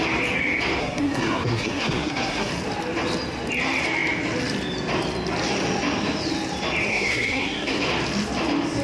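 Wet eating sounds: cooked rice squished and mixed by hand with dal and curry on a steel plate, with chewing and mouth smacks, as a run of soft irregular clicks.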